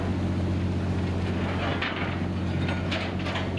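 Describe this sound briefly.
A boat's engine running steadily with a low, even hum, while seawater rushes over the hull of a sinking steel tugboat.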